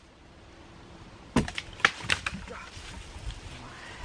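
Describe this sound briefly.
Footsteps through dry leaves and deadwood, with sharp wooden knocks and snaps.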